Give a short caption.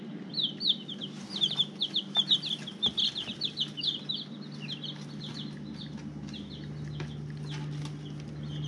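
Baby chicks peeping: a rapid, continuous stream of short high-pitched cheeps. A steady low hum runs underneath.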